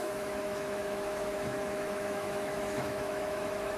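MBJ99 stone edge polishing machine running steadily, its polishing heads working the edge of a wet stone slab: an even hiss with a steady two-note hum.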